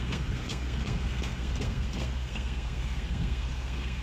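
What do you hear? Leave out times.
Bulldozer's diesel engine running steadily.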